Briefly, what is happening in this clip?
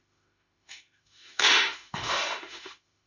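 Plastic audio cassette cases clacking as they are picked up and put down one after another.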